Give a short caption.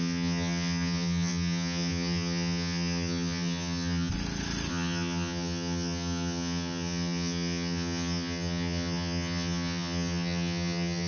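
Karcher 3,000 PSI, 2.5 GPM pressure washer's engine running steadily under load, with a steady hiss of water jetting from a TH-40 tile spinner into a plastic bucket.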